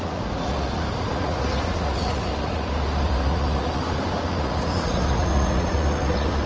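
Distant train approaching: a low rumble with a faint steady engine hum, growing slowly louder over the last few seconds.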